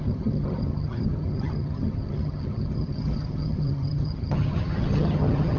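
Electric train of the Berner Oberland Bahn running slowly into a station: a steady low rumble with a thin, steady high whine and a few faint clicks. About four seconds in, the rumble suddenly gets louder.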